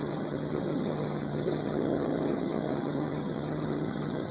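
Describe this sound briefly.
A steady low mechanical hum.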